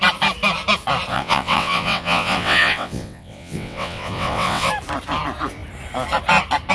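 Cotton Patch goose calling in a quick string of short honks for about four seconds. The calls then fall quieter, and another quick run of calls comes near the end.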